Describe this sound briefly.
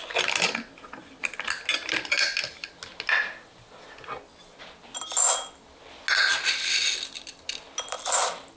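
Dry rice grains poured and rattling into a small glass bowl with sharp clinks.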